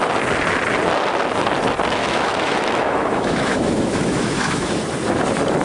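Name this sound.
wind noise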